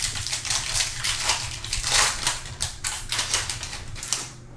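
Silver foil wrapper of a Panini Prizm football card pack being torn open and crinkled in the hands. It makes a dense, irregular crackling rustle that is loudest about two seconds in and stops about four and a half seconds in.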